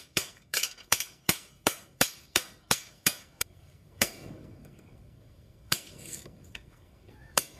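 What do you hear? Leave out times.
Hand hammer and sledgehammer forging a leaf-spring steel cleaver blank on a steel anvil post.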